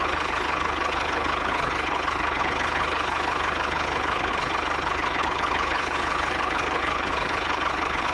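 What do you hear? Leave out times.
Tractor engine running steadily.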